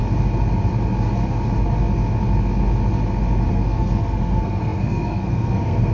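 Steady low rumble and hum with faint steady tones above it, unchanging throughout.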